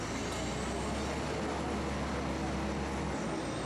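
A heavy vehicle's engine running with a steady low drone among street noise. The drone changes about three and a half seconds in.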